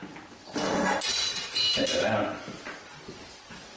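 Steel lever and chain of an AGA hotplate lifting kit clinking and scraping as they are unhooked and taken off, two short metallic bursts with a brief ringing tone about a second apart.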